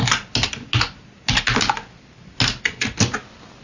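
Keystrokes on a computer keyboard, typed in short quick bursts of clicks with brief pauses between them.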